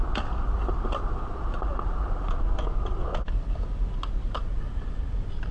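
Skateboard wheels rolling on smooth concrete: a steady rolling hiss with a dozen or so sharp clicks and clacks scattered through it.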